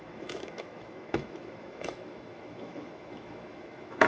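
A few short clicks and knocks as a car amplifier module's metal heatsink casing is handled and shifted on a table, with the loudest knock near the end.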